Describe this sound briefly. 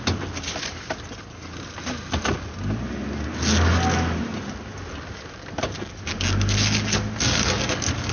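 Off-road vehicle heard from inside the cab, its engine running low and steady as it crawls over a rough forest track, with frequent knocks and rattles from the body jolting over bumps.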